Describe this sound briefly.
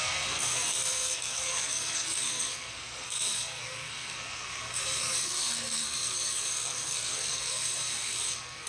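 Steady, harsh noise of metalworking on a steel car frame.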